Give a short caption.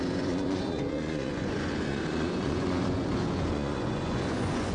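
Motorcycle engine accelerating hard.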